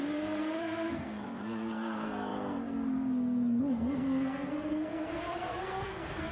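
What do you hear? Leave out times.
Porsche 997 GT3 rally car's flat-six engine at racing speed, loud and close.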